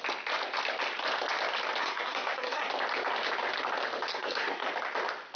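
Audience applauding: many hands clapping together, starting suddenly and dying away near the end.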